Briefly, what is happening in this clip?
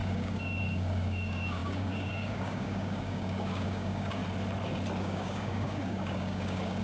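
Caterpillar 330B excavator's diesel engine running steadily while its demolition grapple breaks concrete from a building facade, with a few faint cracks of concrete giving way.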